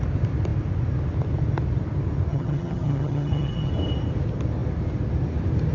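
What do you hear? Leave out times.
Steady low background rumble, with a few faint light clicks of metal timing-chain parts being handled as a chain guide is fitted.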